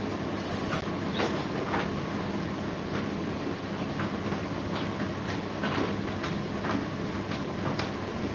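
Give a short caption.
Indesit IDC8T3 condenser tumble dryer running mid-cycle: a steady hum from the motor and fan with the drum turning. Irregular light clicks and knocks come from the drum.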